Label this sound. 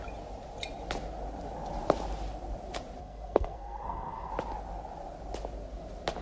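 room ambience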